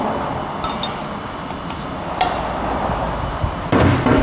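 Metal clinking and knocking as valves and tools are handled on a cast-iron tractor cylinder head: a faint click, a sharp clink about halfway through, then two heavier knocks close together near the end.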